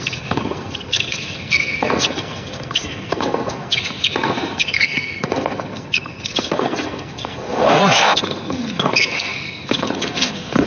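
Tennis rally on a hard court: repeated sharp racket-on-ball strikes and bounces with short high sneaker squeaks, and one louder burst about eight seconds in.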